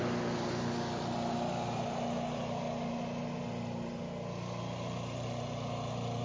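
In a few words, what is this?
lawn mower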